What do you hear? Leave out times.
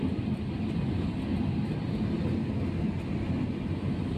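Steady, loud cabin noise of a jet airliner in flight: the turbofan engines and rushing air make a continuous low rumble.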